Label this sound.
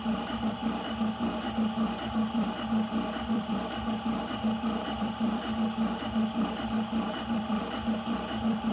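air compressor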